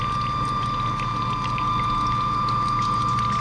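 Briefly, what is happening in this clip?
Small peristaltic dosing pump motors running with a steady high whine over a low hum, pumping coloured liquid, which trickles into a bowl with faint scattered drips.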